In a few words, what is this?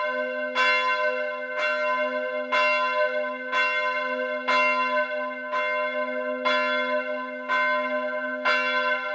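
church bell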